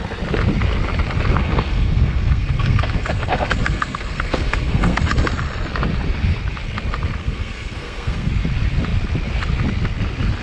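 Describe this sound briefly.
Wind buffeting the microphone of a camera on a mountain bike descending dry dirt singletrack, with the tyres crunching over the dirt and the bike clicking and rattling over bumps.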